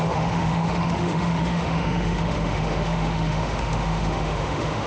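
HO scale model freight cars rolling steadily along the track, their small metal wheels making a fine clicking patter on the rails, over a steady low hum.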